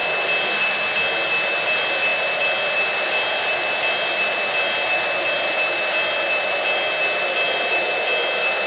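Lionel O-gauge model trains running on three-rail track: a steady whir of motors and rolling wheels. Over it are a steady high whine and a high tone that pulses about twice a second.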